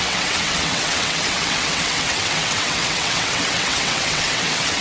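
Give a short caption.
Heavy rain falling steadily: an even hiss that never lets up, with now and then a single louder drop.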